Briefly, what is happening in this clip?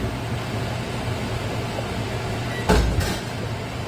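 Steady hum and hiss of a large pot of water at a rolling boil on the stove.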